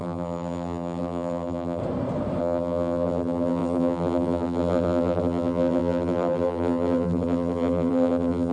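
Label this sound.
electric train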